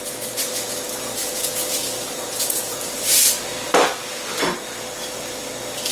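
A brief rustling hiss, then a sharp knock as a spice can is set down on the countertop, and a softer knock just after. A faint steady hum runs underneath.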